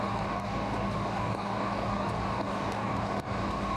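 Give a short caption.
Fire apparatus diesel engine running steadily with a low hum, under a broad hiss from the hose streams and the fire.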